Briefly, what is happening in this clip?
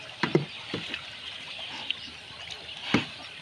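Pigs wallowing in a shallow pond: water sloshing, with several short, sudden low splashes.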